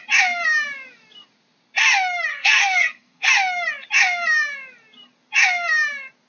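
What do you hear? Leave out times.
Jackal yelping: short, high calls that each drop sharply in pitch, coming in quick runs of two to four with short silent gaps between runs.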